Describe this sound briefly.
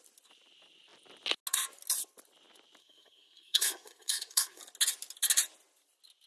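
Cordless power driver backing screws out of a sheet-metal cabinet panel in several short bursts, with metallic rattling.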